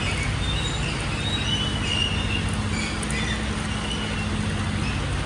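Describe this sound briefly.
Mercedes-Benz Actros garbage truck's diesel engine idling steadily, with the hiss of rain on wet pavement.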